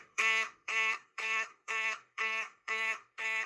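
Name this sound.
fire alarm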